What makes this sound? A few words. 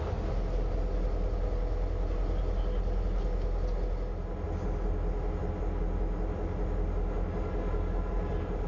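train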